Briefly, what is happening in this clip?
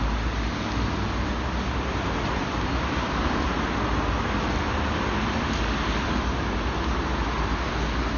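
Street traffic.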